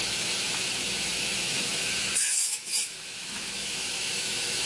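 10-inch radial arm saw running, its blade cutting the waste from a narrow walnut strip. The cut comes about two and a half seconds in as a brief, higher-pitched rasp in two quick parts over the steady sound of the running saw.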